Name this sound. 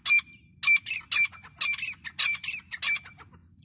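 grey francolin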